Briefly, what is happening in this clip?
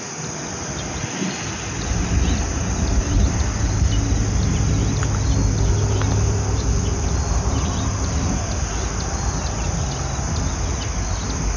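Rural dawn ambience of insects, likely crickets, chirring in a steady high drone.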